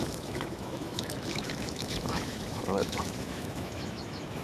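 Water being poured into and over a plucked whole turkey to rinse out its inside.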